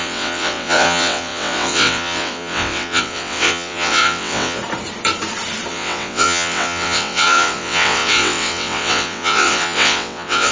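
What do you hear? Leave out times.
Crisp fried potato fries tossed by hand in a stainless steel bowl to coat them in spice: repeated irregular clattering and scraping of the fries against the metal, with a light ring from the bowl.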